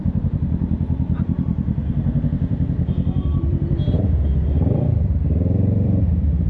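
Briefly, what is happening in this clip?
Kawasaki Ninja 650's parallel-twin engine running at low speed in traffic, its exhaust pulsing steadily.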